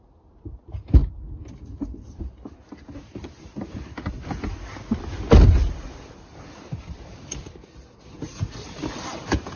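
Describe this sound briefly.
Car keys jangling and scattered knocks and rustles as a person settles into a car's driver's seat and brings the key to the ignition.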